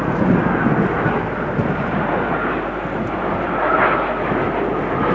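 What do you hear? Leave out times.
Jet engine noise from a Boeing P-8A Poseidon's twin CFM56 turbofans as it flies past on approach with gear down: a steady rumble.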